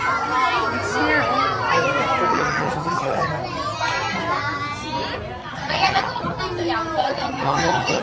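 Overlapping chatter of many voices, children among them, with no single speaker standing out.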